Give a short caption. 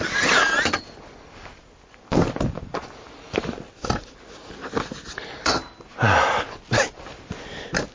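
Tent poles being taken off a tent cot's frame: scattered knocks and clicks as the poles are unclipped and handled.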